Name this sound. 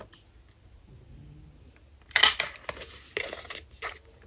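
hole punch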